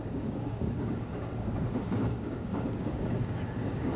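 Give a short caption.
Riding inside a moving electric train: a steady running rumble and hiss of wheels on rail, with now and then a sharp click as the wheels pass over rail joints.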